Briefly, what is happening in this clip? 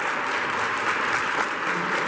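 Crowd applauding, a dense, even patter of many hands clapping.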